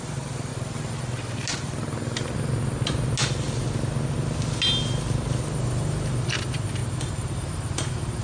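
Scattered sharp snaps and clicks of leafy branches being broken and pulled from a wire fence, about six in all. Zero and a half, about four and a half seconds in, has a short metallic ring. A steady low hum sits underneath.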